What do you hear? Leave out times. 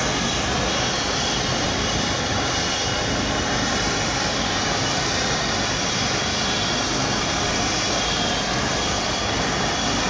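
Trauma helicopter running on the ground with its turbine engine and rotor turning: a loud, steady rush with a faint high whine, holding even throughout.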